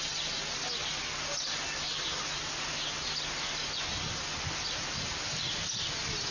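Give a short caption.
Garden ambience: small birds chirping in short, repeated high calls over a steady background hiss and a faint low hum.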